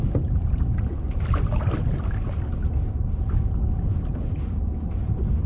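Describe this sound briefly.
Steady low rumble aboard a small fishing boat, with a thin steady hum and scattered light clicks and knocks.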